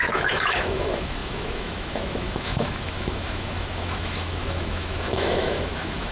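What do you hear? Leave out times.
Watercolor brush being rinsed in a water jar.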